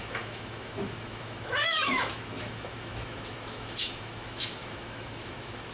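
A cat meowing: a short meow right at the start and a louder, longer one about two seconds in, rising then falling in pitch. Two short, sharp ticks follow about two seconds later.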